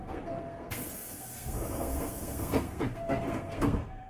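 Hankyu 8300 series train's pneumatic door gear at a station stop: a short burst of air hiss about a second in, then a few knocks around three to four seconds in as the sliding doors shut before departure.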